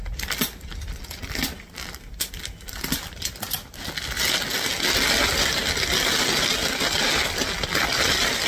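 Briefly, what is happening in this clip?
Plastic courier mailer bag being opened by hand.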